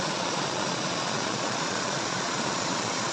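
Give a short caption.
Water pouring over the crest of a rubber dam and cascading down its face, a steady unbroken rush.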